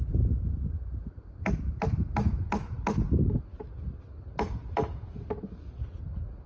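Sharp blows striking wood, with no chainsaw running: a quick run of five hits, about three a second, then two more a second and a half later and a faint last one, over a low rumble of handling.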